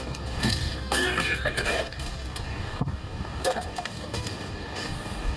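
Stainless-steel spoons and plates clinking, with sharp clicks and a few brief metallic ringing tones, over a steady rumble of street traffic.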